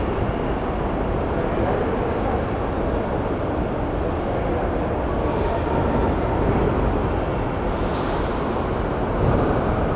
porto airport - airport hall morning ambience
had to spent half the night at porto airport, more or less sleeping on a bench. sound of the almost empty hall at morning
Maia, Portugal, 17 October 2010